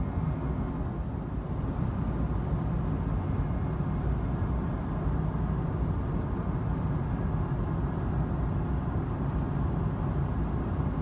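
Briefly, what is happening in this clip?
Steady in-flight cabin noise of a Boeing 777-300ER with GE90-115B engines: a constant low rush of airflow and engine noise.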